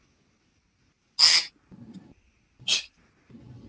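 Two short puffs of breath noise, the first about one and a half seconds in and a shorter one near three seconds, with a faint low rustle between.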